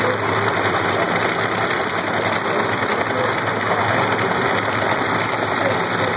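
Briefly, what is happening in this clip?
Drag-racing Funny Car engines idling at the starting line, a steady rumble with no revving, mixed with crowd chatter in the grandstands.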